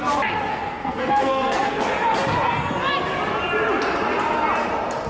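Footballers shouting and calling to each other across the pitch of an empty stadium, with several sharp thuds of the ball being kicked.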